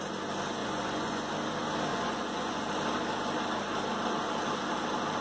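Self-propelled walk-behind lawn mower's engine running steadily on a test run, with its drive belt just refitted.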